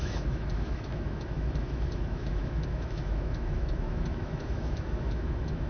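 A car's turn-signal indicator ticking steadily, a little over two ticks a second, over a low engine and road rumble that grows louder near the end.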